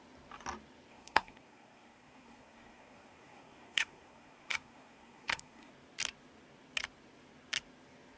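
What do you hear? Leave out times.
Homemade borax slime being worked by hand on a glass tabletop.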